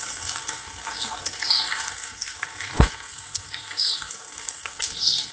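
Egg omelette sizzling in oil on a hot iron tawa over low heat, a steady fine crackle. A single sharp click about three seconds in.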